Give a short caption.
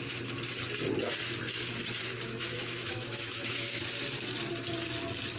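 Clear plastic packaging crinkling and rustling as it is handled and unwrapped, a dense run of small crackles, over a steady low hum.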